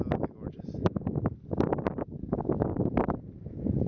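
Gusty wind buffeting the camera microphone in loud, irregular blasts.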